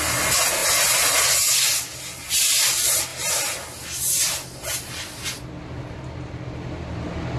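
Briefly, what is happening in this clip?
A compressed-air blow gun blasting chips off a milled part.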